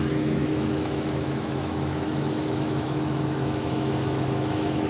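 A vehicle engine idling, a steady low hum that holds unchanged throughout.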